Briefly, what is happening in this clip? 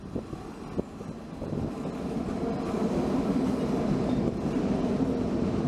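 Passenger train coaches rolling past on the rails: a steady rumble with a humming tone.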